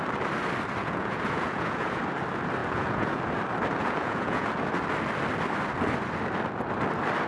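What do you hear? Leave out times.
Boeing 737-800's CFM56-7B turbofan engines at takeoff thrust during the takeoff roll: a steady, broad rumble of jet noise.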